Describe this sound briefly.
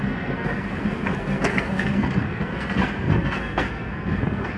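G22 diesel-electric locomotive sounds a short horn toot from standstill.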